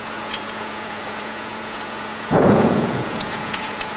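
Close thunder about two and a half seconds in: a sudden loud clap that fades into rumbling over about a second.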